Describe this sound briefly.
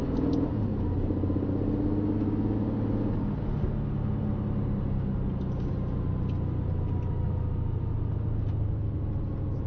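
Aston Martin Vantage's 4.0-litre twin-turbo V8 running while driving, its pitch rising and falling as the revs change.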